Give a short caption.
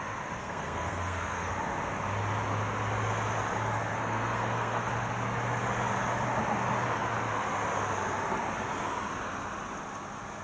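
A car passing through the intersection.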